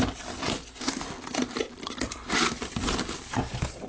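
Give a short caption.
Cardboard diorama wall panels being handled, folded and slotted together by hand: an irregular run of scrapes, taps and rustles.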